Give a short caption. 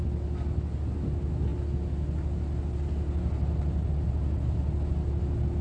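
A ferry's diesel engines running with a steady low drone and a few steady hums above it, heard from the open deck as the ferry slows and manoeuvres into its berth.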